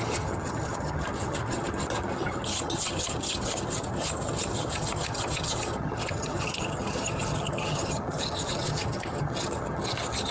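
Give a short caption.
A cordless drill spins a brush against a Honda B-series aluminium engine block with a steady high whine, broken by edits.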